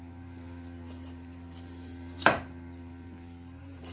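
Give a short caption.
A large knife shaving the skin off a green squash on a wooden chopping block: a series of sharp knocks and short scrapes.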